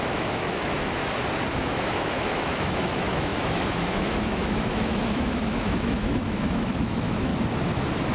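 Small ocean waves breaking and washing up a flat sandy beach in a steady surf wash, with wind buffeting the microphone.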